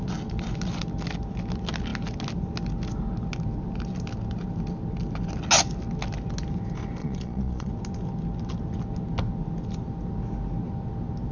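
Scattered light clicks and rustles of small things being handled at a desk, with one sharper, louder click about six seconds in, over a steady faint hum.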